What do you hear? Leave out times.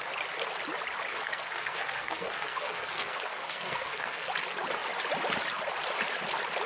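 Shallow brook running over rocks in a riffle close by, a steady rushing and gurgling.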